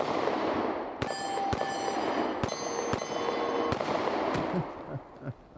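A Taurus GX4 micro-compact 9mm pistol firing a string of about seven or eight shots at an uneven pace, roughly one a second or faster. Steel targets ring after several of the hits.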